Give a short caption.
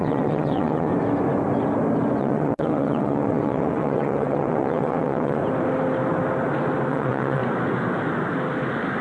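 A coach bus's diesel engine running steadily.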